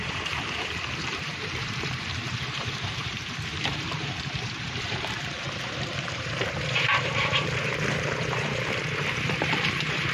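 A heap of live freshwater crabs crackling and fizzing on a tarp as they crawl over one another, with a brief clatter about six and a half seconds in. A steady low hum runs underneath.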